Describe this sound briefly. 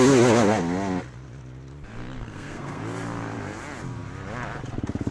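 Enduro motorcycles revving hard as they ride past one after another on a dirt track, the engine pitch rising and falling with the throttle.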